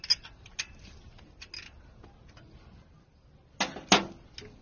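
Metal clicks and ticks as a wrench works the rocker-arm adjusting screws and locknuts while the valve clearances are set. About four seconds in there are two louder knocks close together.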